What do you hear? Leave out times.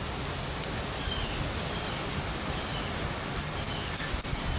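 Wood fire burning in a metal fire ring, crackling: a steady faint hiss broken by sharp pops.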